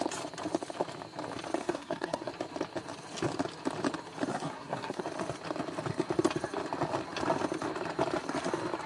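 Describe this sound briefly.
Traxxas TRX-4 scale RC crawler climbing a rock ledge.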